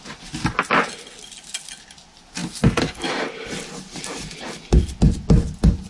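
Sharp knocks of a knife on a cutting board while pork ribs are being cut. There are a few scattered knocks at first, the loudest about half a second in, then a quick run of about six in the last second and a half.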